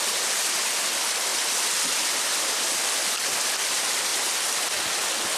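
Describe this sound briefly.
A small brook trout stream rushing over rocks and riffles, a steady hiss of flowing water.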